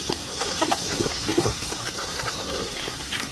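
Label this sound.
pig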